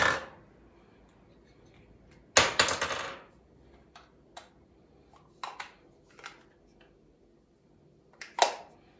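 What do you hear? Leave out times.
Irregular plastic clicks and knocks from a small dark plastic kitchen-appliance part being handled and set down on a stone countertop.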